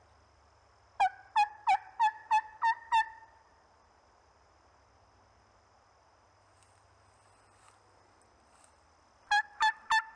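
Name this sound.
turkey call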